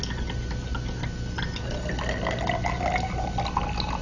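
Liquid trickling and dripping into laboratory glassware, with scattered small drips and a faint tone that slowly rises in pitch from about halfway through, as when a vessel fills. A steady low hum runs beneath.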